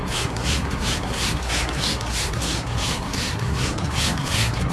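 Trigger spray bottle of all-purpose tire cleaner being pumped rapidly: a quick, even run of short hissing squirts, several a second, as the tire is sprayed generously.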